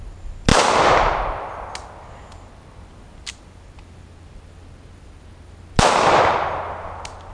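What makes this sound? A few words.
pistol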